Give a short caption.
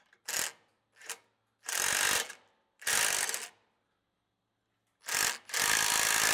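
Cordless impact tool with a 3/4-inch socket hammering half-inch bolts into a truck frame, in short bursts of rapid rattling impacts.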